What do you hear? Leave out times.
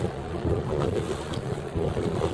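Wind buffeting the microphone over choppy open water, with waves splashing close by several times.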